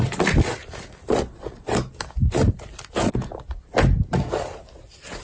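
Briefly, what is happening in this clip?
Fluffy pink slime kneaded and pressed by hand, giving irregular squishes and small pops.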